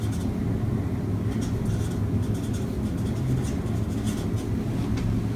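Felt-tip marker writing on a sheet of flip-chart paper pinned to a wall, in short irregular strokes, over a low steady hum.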